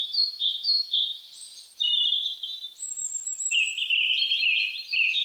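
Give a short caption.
Birdsong: quick, repeated series of high chirps from one or more small birds, several phrases running together with short pauses.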